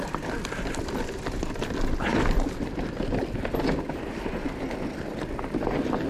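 Electric mountain bike descending a loose, steep dirt trail: tyres crunching and sliding over loose stones, with the bike clattering in a fast, irregular run of knocks and rattles.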